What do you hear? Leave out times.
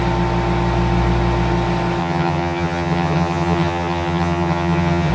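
Microwave oven running a heating cycle: a steady electrical hum that does not change.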